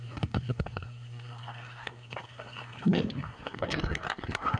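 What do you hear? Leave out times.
Swimming pool heard from underwater: a steady low hum.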